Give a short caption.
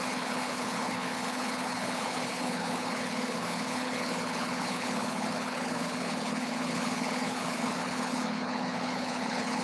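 Scania truck's diesel engine running steadily at a high, even speed, loud and close.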